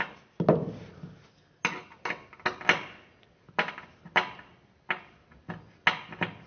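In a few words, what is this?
screws and tools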